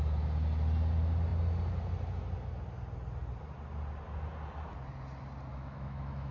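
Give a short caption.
Heavy trucks passing one after another on a highway, each deep diesel engine drone and its tyre noise swelling and fading as it goes by, about four passes in all.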